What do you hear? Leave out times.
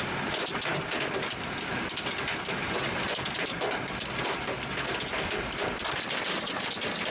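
Hail pelting a moving vehicle's roof and windshield, heard from inside the cabin as a dense, unbroken clatter of hard knocks over the low rumble of the car.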